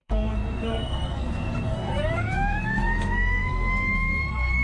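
Fire engine's siren winding up about two seconds in, its pitch rising quickly and then levelling off into a steady high wail, over the low rumble of the truck's engine and road noise.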